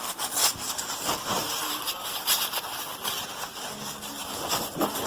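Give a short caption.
A toothbrush scrubbing a hand coffee grinder's steel axle in quick short strokes.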